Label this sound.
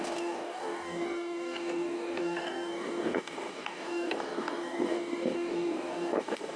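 motor hum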